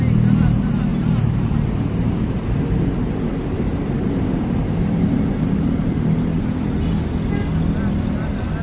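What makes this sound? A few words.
bus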